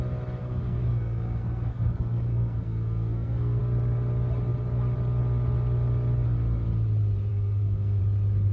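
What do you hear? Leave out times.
Motorboat engine running steadily.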